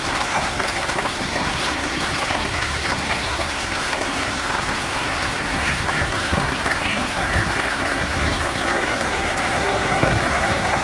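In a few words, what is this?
water stream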